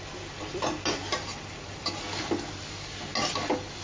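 Stirring and scraping through cooked potato and cauliflower pieces in a metal kadai: several short clicks and scrapes over a faint, steady sizzle.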